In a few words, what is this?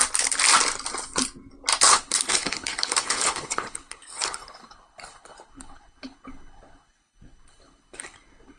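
foil wrapper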